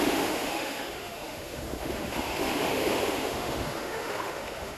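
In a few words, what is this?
ocean waves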